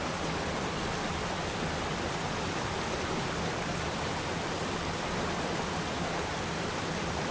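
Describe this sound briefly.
Waterfall pouring over rocks: a steady, unbroken rush of falling water.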